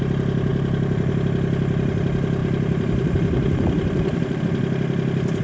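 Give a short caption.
Tractor engine running at a steady speed.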